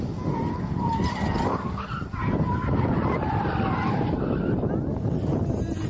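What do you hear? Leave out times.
An SUV driven hard over loose desert dirt: engine running under load with tyres skidding and sliding, a steady rough noise throughout. Faint wavering whines come and go above it.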